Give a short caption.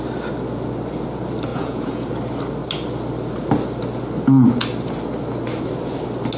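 Close-up eating sounds: chewing and mouth noises with sharp clicks and scrapes of a metal fork against a plate.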